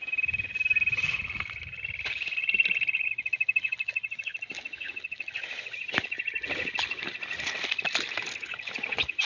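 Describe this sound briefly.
A quail call.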